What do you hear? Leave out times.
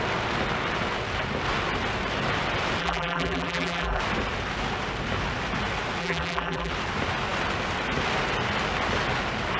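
Heavy rain on a moving car, heard from inside the cabin, with tyre noise on the wet road: a steady, loud wash of noise.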